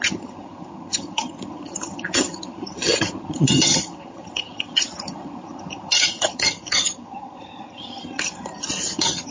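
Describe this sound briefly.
Spoon and fork clicking and scraping irregularly against a plate, with chewing and biting sounds, while eating chicken adobo and rice.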